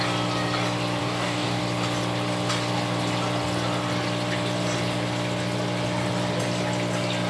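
A steady mechanical hum with a faint even hiss behind it. Brief higher-pitched sounds come just at the start and again near the end.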